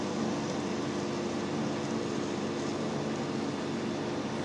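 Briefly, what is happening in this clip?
Metal lathe running while a parting tool cuts into a hard steel bar, a steady machine hum and grind.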